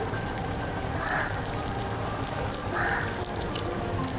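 Rawa-coated fish shallow-frying in hot oil, a steady sizzle with fine crackling.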